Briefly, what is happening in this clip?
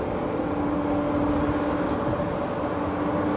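A train running on the track, with a steady whine from its motors.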